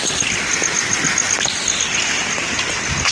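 Steady rain falling, with footsteps splashing on a wet path and scattered knocks. A high chirp repeats about six times a second and fades out about halfway through.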